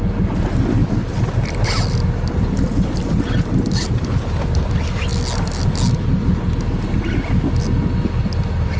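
A boat's motor runs steadily, with wind buffeting the microphone and a few short, sharp sounds scattered through.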